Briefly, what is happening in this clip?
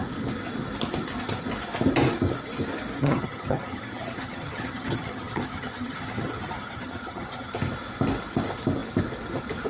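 Wooden spatula turning thick plantain fufu dough in an aluminium pot: irregular soft thuds and squelches.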